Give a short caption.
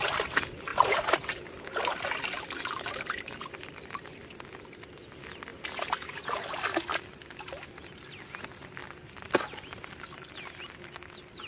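Water splashing, pouring and dripping off a fine mesh fishing net as it is lifted and gathered in shallow floodwater, coming in several irregular bursts with quieter trickling between.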